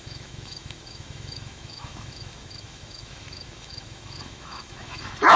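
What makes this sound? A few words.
dog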